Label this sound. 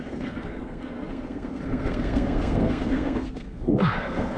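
mountain bike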